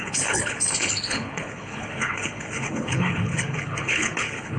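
Light clicks and rustling as a replacement voice coil with its corrugated spider is handled and fitted into a 15-inch speaker frame. Two short, high squeaks sound in the first second and a half, the first one steady and the second falling in pitch.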